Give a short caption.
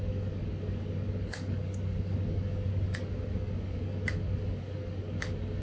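Flintknapping a Florida coral arrowhead.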